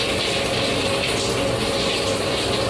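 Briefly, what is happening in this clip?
Water running steadily from a bathtub faucet into the tub.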